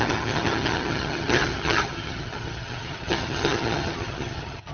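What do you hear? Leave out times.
Container flat wagons of a freight train rolling away over the rails, wheels clacking over rail joints, some clacks in pairs.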